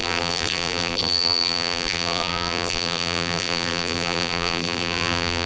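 Water running from a tap into a bathroom sink, with irregular splashes as hands scoop water onto a face to rinse off makeup.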